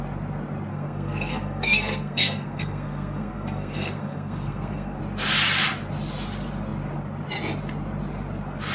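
Knife blade scraping along the rim of a perforated stainless steel tart ring as it trims off excess shortcrust dough: several short rasping strokes, the longest and loudest about five and a half seconds in.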